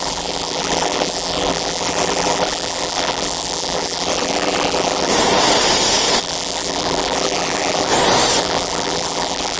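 Oxy-fuel torch with a neutral flame hissing steadily, held on aluminium to heat the joint for brazing.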